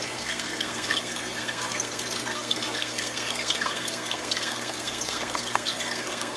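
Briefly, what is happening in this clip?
Aquarium water trickling and bubbling steadily over a low hum.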